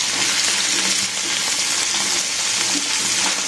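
Potato chunks sizzling steadily as they shallow-fry in hot oil in a non-stick pan, turned with a silicone spatula.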